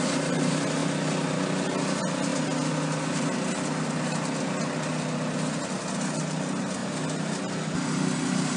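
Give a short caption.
Formula VAC 35 mini leaf vacuum running steadily, its small engine humming under the rushing air of the suction fan.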